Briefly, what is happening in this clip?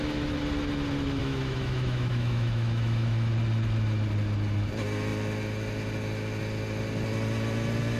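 Motorcycle engine recorded from a camera on the bike.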